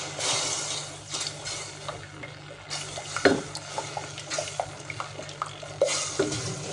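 A spoon stirring hot sugar syrup with dissolved gelatin in a metal saucepan. The spoon gives scattered light clinks and scrapes against the pan.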